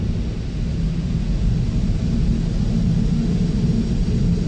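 Automatic car wash equipment running, a steady low rumble of spray and machinery heard muffled from inside the car's cabin.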